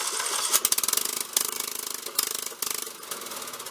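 Briggs & Stratton 13.5 hp Intek single-cylinder engine on a Snapper Comet rear-engine mower running just after starting on a new spark plug, faltering briefly a few times in the middle before running steadier.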